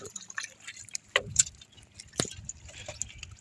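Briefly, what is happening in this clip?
Scattered knocks and clicks with water splashing and dripping aboard a small wooden outrigger fishing boat.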